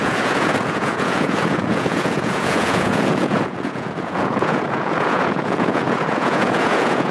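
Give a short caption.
Steady jet noise from an Embraer E190's two GE CF34-10E turbofan engines as it lands and rolls out on a wet runway, mixed with strong gusting wind buffeting the microphone.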